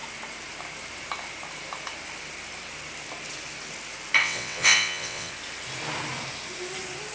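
Raw chicken pieces with green chillies and garlic-ginger paste sizzling steadily in hot oil in a wok, stirred with a wooden spatula that clicks lightly against the pan. Two louder knocks come about halfway through.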